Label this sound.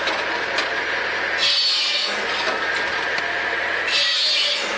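circular saw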